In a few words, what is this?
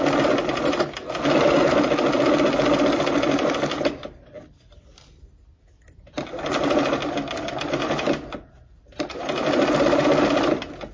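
sewing machine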